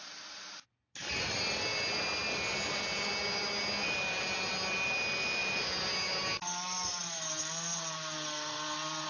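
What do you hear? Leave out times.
Handheld power drill spinning a gold twist bit into the steel strut tower, enlarging a hole by stepping up bit sizes.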